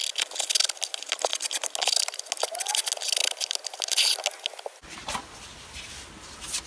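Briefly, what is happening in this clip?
Hands in thin plastic gloves lacing a trainer: the gloves crinkle and the flat lace rustles and scrapes through the eyelets in a dense run of small scratchy clicks.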